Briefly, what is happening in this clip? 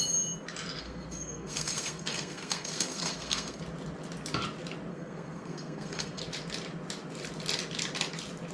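Metal camera-mount parts of a YC Onion Nut Q1 quick-release system clicking and clinking as they are handled and fitted together.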